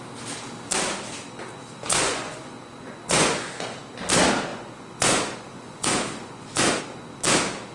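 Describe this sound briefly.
Three-phase Tesla coil firing in single sharp snaps.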